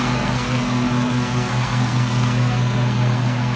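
Steady low mechanical hum at a constant pitch, with a light noisy hiss over it.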